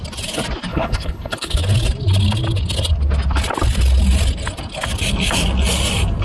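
Small brush scrubbing crud off the exposed front of an A/C compressor where its clutch was removed, an irregular dry scraping and rubbing.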